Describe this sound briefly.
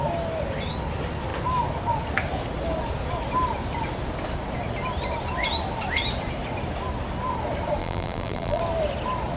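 Birds calling outdoors with short, repeated chirps and a few higher sweeping notes, over a steady, evenly pulsing insect trill.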